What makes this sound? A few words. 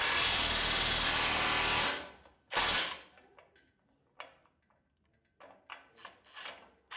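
impact wrench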